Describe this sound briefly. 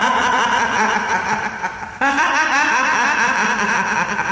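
A woman's cackling ghost laugh in the style of the kuntilanak.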